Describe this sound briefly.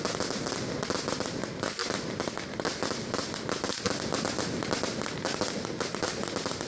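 Fireworks going off.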